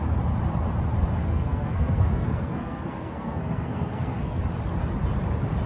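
Steady road traffic noise: a low, continuous rumble with no distinct events, easing slightly in the middle.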